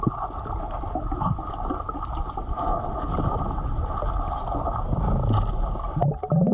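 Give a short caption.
Underwater sound picked up through an action camera's waterproof housing on a speargun: a steady, muffled rush of water.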